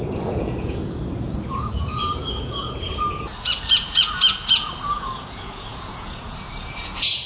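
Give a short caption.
Sacred kingfishers calling.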